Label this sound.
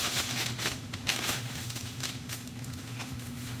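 plastic bag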